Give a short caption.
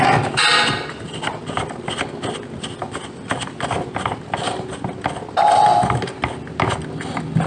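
Irregular clicks, taps and knocks of a screwdriver and hand working on the plastic housing of a Total cordless circular saw, driving screws into the motor housing, with a few louder knocks.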